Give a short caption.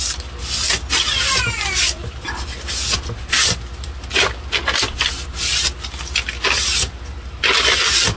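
Irregular rustling, rubbing and light taps as hands handle and clean up tumbler-crafting supplies.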